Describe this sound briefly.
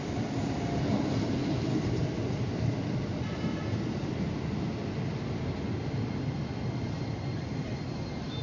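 A KRL Commuter Line electric train, an ex-JR 205 series set, rolling along the platform as it slows into the station: a continuous rumble of wheels on rail that eases off gradually.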